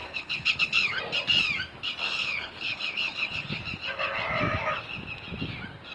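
Chickens at a dust bath: a run of quick, high chirping calls, a lower hen's call about four seconds in, and a few soft thumps and wing flaps as hens get up out of the dust.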